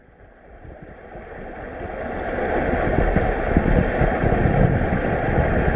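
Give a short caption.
Stream water flowing past an underwater camera housing: a muffled, low rushing and gurgling noise with a few faint clicks. It cuts out and returns abruptly several times.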